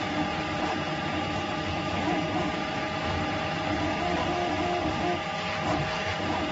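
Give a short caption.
Prusa MK4 3D printer fitted with a pellet extruder, running a print: its stepper motors whine in several steady tones.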